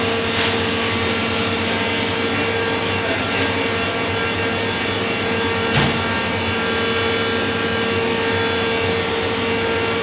Prinzenallee, Soldiner Kiez, Wedding, Berlin, Deutschland - Prinzenallee, Berlin - In the bakery at the corner Biesenthaler Straße
Beim Flyer-Verteilen in der Bäckerei, Prinzenallee Ecke Biesenthaler Straße.
Berlin, Germany